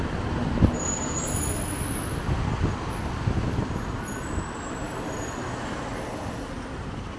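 Road traffic passing along a town street: an even, low-pitched noise of cars and a bus, with one sharp thump about a second in.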